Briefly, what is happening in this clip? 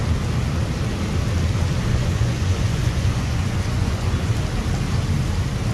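Heavy monsoon rain pouring steadily onto a waterlogged street: a constant, even hiss with a low rumble underneath.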